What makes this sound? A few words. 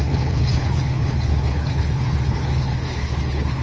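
traffic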